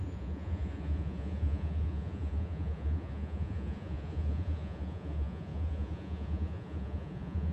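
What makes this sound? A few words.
locomotive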